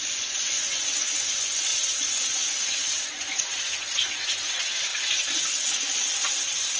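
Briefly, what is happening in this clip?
Bathroom faucet running steadily into a sink while a disposable face mask is rinsed under the stream by hand.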